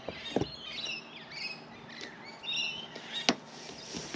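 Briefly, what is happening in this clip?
Birds chirping and calling, many short overlapping chirps, with a few sharp knocks in between.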